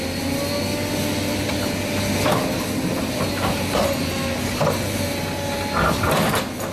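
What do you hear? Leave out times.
SANY crawler excavator's diesel engine running under load with a steady hydraulic whine. Irregular sharp knocks and scrapes come from the bucket digging into soil and rocks.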